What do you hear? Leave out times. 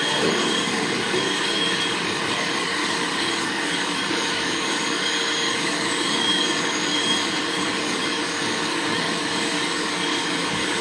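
Pet grooming dryer blowing steadily: a constant rush of air with a thin high whine on top.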